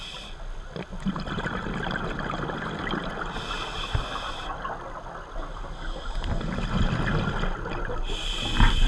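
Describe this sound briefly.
Scuba diving underwater: a diver breathing through a regulator.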